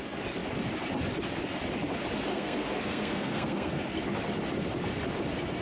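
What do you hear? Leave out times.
Passenger train running at speed, heard from on board: a steady rush of wheels on the rails with clickety-clack.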